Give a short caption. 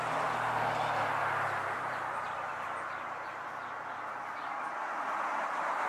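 Vehicles passing on a nearby road.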